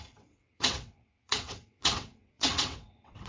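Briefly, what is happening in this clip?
Manual portable typewriter (Facit 1620) being typed on: quick runs of sharp typebar strikes against the platen, with short pauses between words and phrases.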